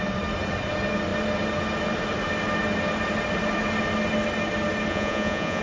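ÖBB class 1116 Taurus electric locomotive hauling a Railjet train out of the station at low speed: a steady rumble with an electric whine holding one pitch.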